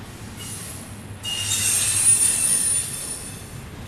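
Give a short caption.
Double-stack intermodal freight cars rolling past close by: a steady low rumble of steel wheels on rail, with high-pitched wheel squeal coming and going.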